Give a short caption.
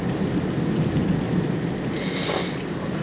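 Low rumble of thunder slowly dying away over steady rain.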